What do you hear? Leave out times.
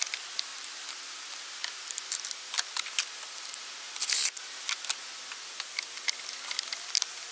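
Clicks and knocks of hard plastic engine-bay parts being handled and pushed into place as the air filter housing and intake duct are refitted by hand. There are a few louder knocks among many light clicks, over a steady faint hiss.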